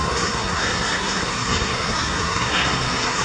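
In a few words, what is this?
bird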